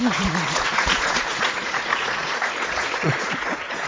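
Audience applauding, a steady patter of many hands clapping at once.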